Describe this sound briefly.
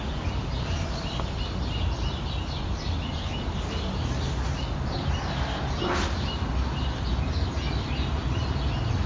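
Small birds chirping and twittering over a low outdoor background rumble.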